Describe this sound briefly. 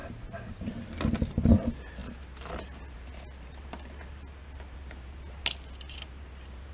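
Steel fence wire being threaded through staples on wooden brace posts: soft scraping and rattling of the wire with a few sharp clicks.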